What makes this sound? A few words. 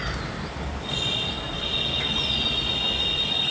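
insect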